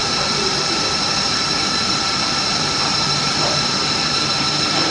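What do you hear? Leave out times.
Cast-iron-frame CNC milling machine running with a steady high-pitched whine.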